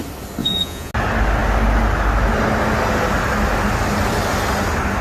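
Street traffic noise: vehicles running past with a steady low rumble and hiss, coming in suddenly about a second in after a quieter stretch.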